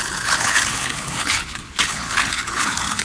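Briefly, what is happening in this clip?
Skateboard wheels rolling on rough asphalt, broken by several sharp clacks of the board's tail popping and the board slapping down on the pavement.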